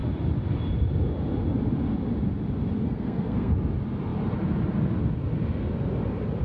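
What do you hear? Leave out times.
An airliner's engines at takeoff power as it climbs out past the runway.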